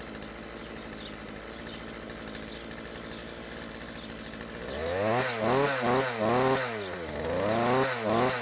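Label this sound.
chainsaw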